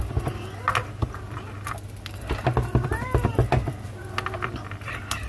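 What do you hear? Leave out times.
A clear acrylic stamp block is pressed and tapped onto cardstock and an ink pad, giving scattered light taps and knocks.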